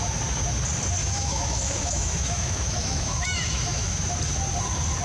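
Forest ambience: a steady high insect drone over a low rumble, with faint scattered calls in the background. One short, high, arching call sounds about three and a half seconds in.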